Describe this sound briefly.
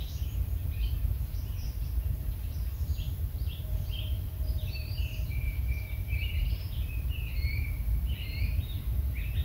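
Small songbirds singing and calling, a busy mix of short chirps, twitters and trills from several birds, over a steady low rumble.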